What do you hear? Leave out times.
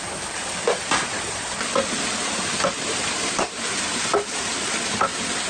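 A wooden rod rammed down inside an upright bamboo tube.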